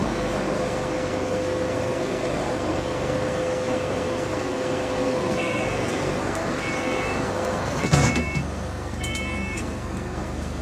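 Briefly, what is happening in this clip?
Inside a bus: the steady hum of the engine.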